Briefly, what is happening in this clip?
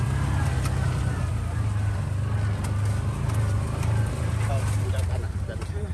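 Side-by-side UTV engine and drivetrain running steadily under way, a loud constant low drone with wind noise.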